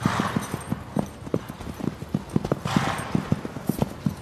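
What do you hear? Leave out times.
Lipizzaner stallion's hooves stepping on a sand arena floor: a run of soft, irregular hoofbeats. Two short hissing noises fall among them.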